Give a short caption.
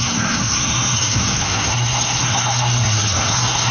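Oil-well pumpjack running: a steady low mechanical hum that grows louder as it is approached, with a high steady hiss over it.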